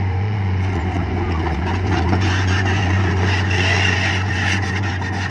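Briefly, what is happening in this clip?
Diesel engine of heavy earthmoving machinery running steadily, with scattered scrapes and knocks.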